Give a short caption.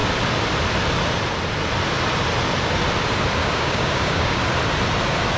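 Steady rush of a wide, cascading river waterfall.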